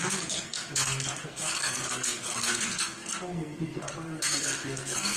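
Small plastic toy car rattled and scraped back and forth on a hard tiled floor: a busy, uneven clatter of plastic on tile.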